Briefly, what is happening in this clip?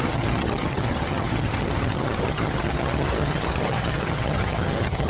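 Steady rain falling.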